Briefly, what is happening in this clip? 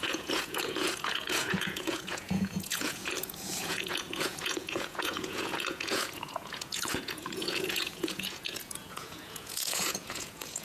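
Close-miked chewing and crunching of a vegetable-filled tortilla taco roll, a dense run of small wet mouth clicks, with a few louder crunches standing out.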